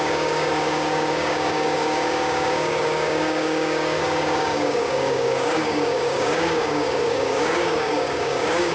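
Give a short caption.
Williams FW08 Formula One car's Cosworth DFV V8 idling steadily.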